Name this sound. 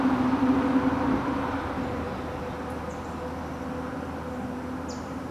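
engine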